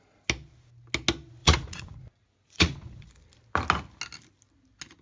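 Hammer blows on a steel tool set against the centrifugal clutch's retaining nut on a 125 cc ATV engine, struck to break the nut loose. About six hard metallic strikes, irregularly spaced and the loudest about one and a half seconds in, some ringing briefly, then a few lighter taps near the end.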